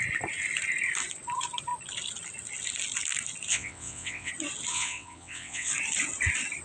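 Dry leaf litter and twigs rustling and crackling as a baby monkey moves over the forest floor, with two sharp snaps, about half a second in and about two and a half seconds in.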